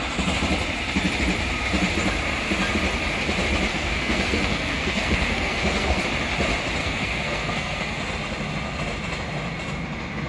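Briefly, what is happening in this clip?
An electric commuter train running past on the rails.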